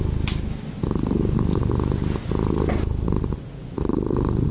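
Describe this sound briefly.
Domestic cat purring: a low, fluttering rumble in repeated pulses that rise and fall with each breath in and out, separated by short pauses.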